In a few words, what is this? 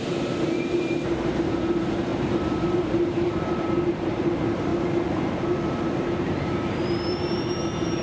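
jet engine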